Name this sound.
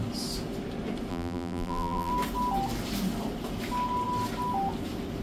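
medical alarm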